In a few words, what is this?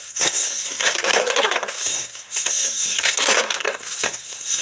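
sand sieve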